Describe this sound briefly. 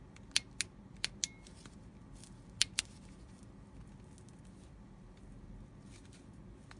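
A small aluminium flashlight handled in gloved hands: a CR123A lithium battery going into the body, with light scrapes and taps.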